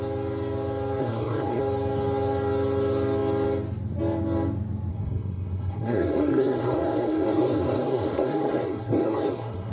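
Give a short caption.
Diesel freight locomotive horn sounding several long chord blasts with short breaks.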